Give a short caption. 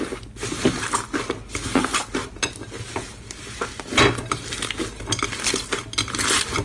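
Hands pressing, squeezing and stretching slime: dense, loud crackling with many small clicks.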